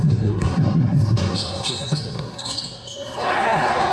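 Basketball bouncing on a gym floor amid voices in the hall, with short high squeaks in the middle and the noise growing busier near the end.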